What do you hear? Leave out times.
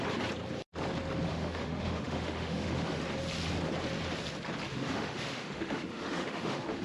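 Small outboard motor running steadily, pushing an aluminium dinghy along, with wind buffeting the microphone and water rushing past the hull.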